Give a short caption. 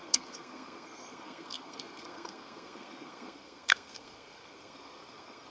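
Hands handling food and a metal wok: a faint steady background with scattered light clicks.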